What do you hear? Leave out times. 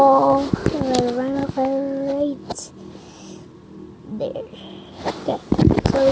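Clusters of knocks and thumps from the camera and a Nerf blaster being handled and set down on the carpet.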